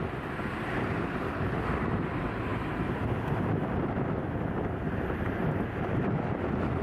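Strong gusty wind buffeting the microphone, mixed with the steady rumble of an Airbus A320's jet engines on short final.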